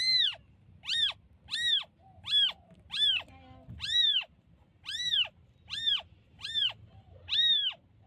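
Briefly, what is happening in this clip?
A newborn kitten, its eyes still closed, meowing over and over for its mother.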